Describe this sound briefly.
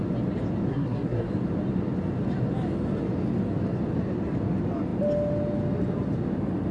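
Steady jet airliner cabin noise.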